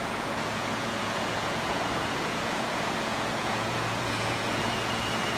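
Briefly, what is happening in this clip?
Steady noise inside a New York City subway car.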